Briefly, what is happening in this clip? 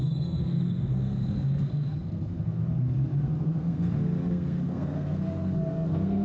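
GT race car engines running at low revs as the cars move slowly past at pit-lane speed.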